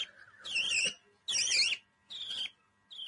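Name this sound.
budgerigar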